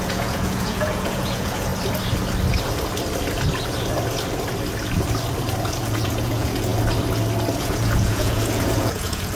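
Garden pond water trickling and pouring steadily, the running water of the pond's bog filter, with a low steady hum underneath.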